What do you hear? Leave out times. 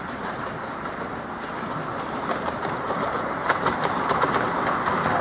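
A miniature steam locomotive and its passenger carriages approach and run past, growing louder as they come.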